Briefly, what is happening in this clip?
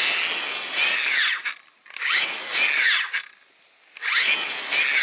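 Miter saw chopping short wooden blocks off a strip of framing lumber: five quick cuts in a row, the motor spinning up for each and winding down with a falling whine, with brief pauses between.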